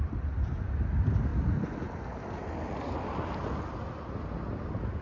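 Wind buffeting the microphone with a heavy, uneven rumble, over the steady hiss of street traffic that swells about halfway through.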